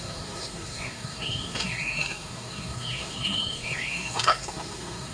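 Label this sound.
insects and birds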